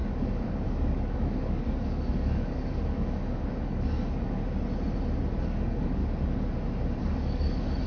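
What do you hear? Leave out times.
Freight train's gondola cars rolling past, a steady rumble of wheels on rail, with brief high squeals several times.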